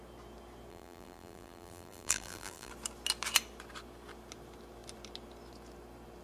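Lego minifigure parts being handled and pressed together onto a plastic base plate: a cluster of sharp plastic clicks about two to three and a half seconds in, followed by a few lighter ticks.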